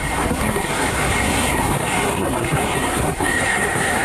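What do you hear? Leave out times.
Jet airliner's engines running as it climbs away low overhead.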